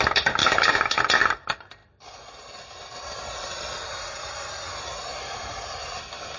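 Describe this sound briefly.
Aerosol can of rock-guard undercoating spraying into a car's wheel well.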